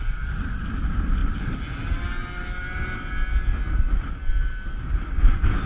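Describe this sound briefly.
Strong wind gusting on the microphone, with a small motor's whine in the background.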